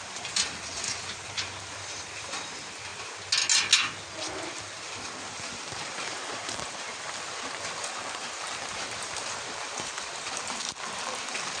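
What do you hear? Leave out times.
Steady rain falling, an even hiss.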